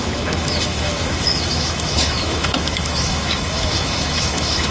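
Outdoor ambience of small birds chirping faintly and intermittently over a steady low rumble, with one sharp click about two and a half seconds in.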